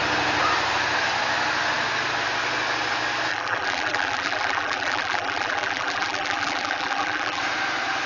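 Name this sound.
motorcycle engine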